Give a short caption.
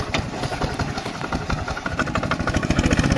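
Single-cylinder diesel engine of a two-wheel walking tractor running steadily under load as its cage wheels churn a flooded rice paddy.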